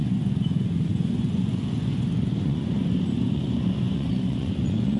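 Dense road traffic of motorcycles and scooters crawling past, their small engines running together in a steady, loud drone.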